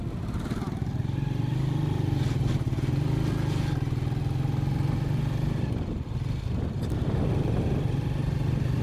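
Small motorcycle engine running under way at a steady pull, heard from the rider's seat. The engine note drops briefly about two-thirds of the way through, then picks up again.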